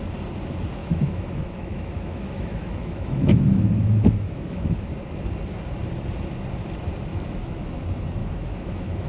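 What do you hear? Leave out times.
Low steady rumble of a car's engine and tyres heard inside the cabin as it creeps forward.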